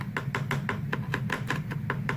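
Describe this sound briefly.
Paring knife finely chopping a small piece of apple on a plastic tray.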